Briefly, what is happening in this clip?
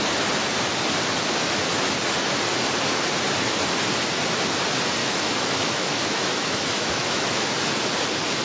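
White-water rapids of a tall waterfall rushing steadily over rocks, a dense even rush of water.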